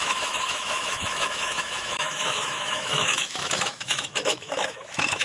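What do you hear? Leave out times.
Motor-driven ice auger boring a hole through lake ice.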